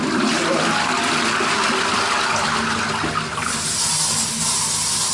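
Toilet flushing, with water rushing into the bowl. About three and a half seconds in, the hiss of an aerosol air-freshener spray joins it.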